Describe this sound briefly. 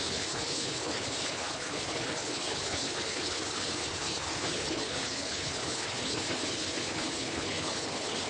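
Gypsum plaster spraying machine running steadily while plaster is sprayed from its hose and spray gun onto a wall: an even, loud hiss over a steady low motor hum, unchanging throughout.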